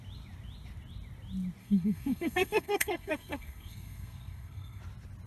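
A puppy giving a quick run of short pitched yips and whines, rising in pitch, from about one and a half to three and a half seconds in, over a bird's steady repeated high chirps.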